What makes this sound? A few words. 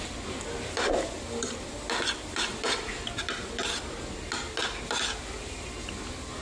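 cutlery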